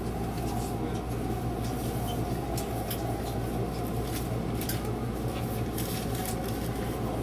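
Steady low hum inside a stationary 373-series electric train car, its onboard equipment running while it stands at the platform, with a few faint clicks.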